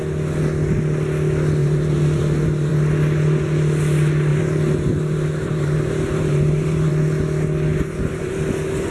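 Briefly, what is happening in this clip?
Motorboat engine running at speed with a steady hum, under wind on the microphone and rushing water.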